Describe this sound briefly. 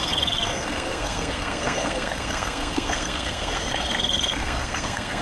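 Sped-up night ambience at a small woodland stream: a steady hiss of running water with repeated high-pitched chirping calls.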